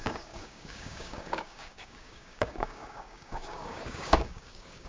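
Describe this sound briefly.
Plastic Hot Wheels track pieces knocking together and a cardboard box rustling as the pieces are packed into it: a run of irregular clicks, knocks and rustles.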